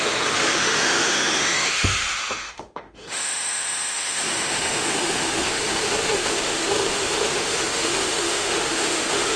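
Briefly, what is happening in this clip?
Small one-hand cordless chainsaws cutting through a log.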